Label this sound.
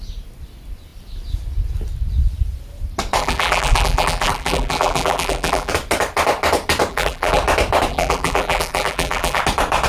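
hand tapping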